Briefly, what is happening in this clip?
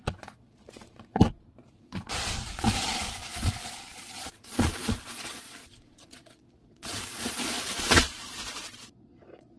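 Collapsible accordion-style plastic car trash bin being stretched out, pressed down and its lid handled: plastic scraping and rustling in several bursts, with scattered clicks and a sharp knock.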